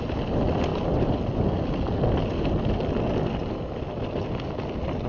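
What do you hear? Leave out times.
Mountain bike rolling downhill over a dirt road: steady tyre noise and wind on the microphone, with scattered sharp clicks and rattles from the bike.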